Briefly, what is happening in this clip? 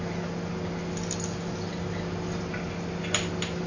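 Kitchen tap running a thin stream of water into a stainless steel sink, a steady splashing hiss over a low hum.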